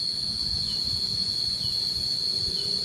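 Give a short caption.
Steady high-pitched drone of insects.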